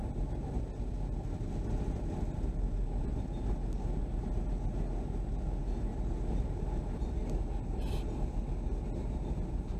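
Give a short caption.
Chicago CTA Orange Line rapid-transit train running along the track, a steady low rumble of wheels and running gear heard from inside the car.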